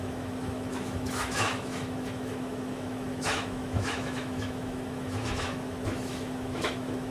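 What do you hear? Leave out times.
Kitchen clatter: scattered knocks and clicks of items and cupboards being handled, over a steady low hum.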